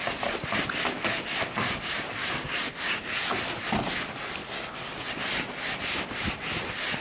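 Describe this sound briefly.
Felt whiteboard eraser scrubbing marker off a whiteboard in quick, repeated back-and-forth strokes: a soft, hissy rubbing.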